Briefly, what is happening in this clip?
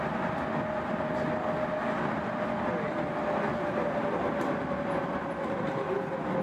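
Running noise of a Busan Metro Line 4 4000-series rubber-tyred train, heard from inside the car.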